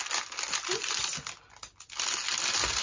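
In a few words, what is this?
plastic bag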